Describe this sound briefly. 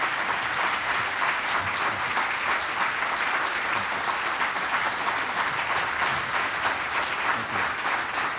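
Large audience applauding in a standing ovation.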